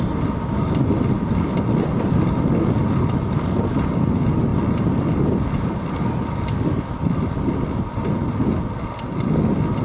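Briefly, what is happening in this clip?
Steady rumble of wind buffeting and road vibration picked up by a handlebar-mounted GoPro Hero 2 on a road bike rolling over asphalt.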